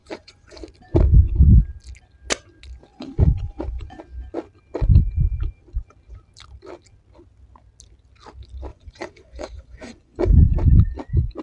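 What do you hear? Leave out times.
Close-up chewing of a hand-fed mouthful of nasi tiwul (steamed cassava rice) with stir-fried cabbage and green beans: crisp crunches and many small wet mouth clicks, in several spells with short pauses between.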